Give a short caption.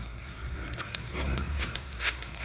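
Scissors snipping through foam makeup sponges, in clusters of quick sharp snips with short pauses between.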